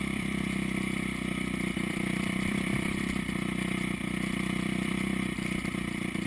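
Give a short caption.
Dirt bike engine running under throttle while riding, its pitch shifting up and down.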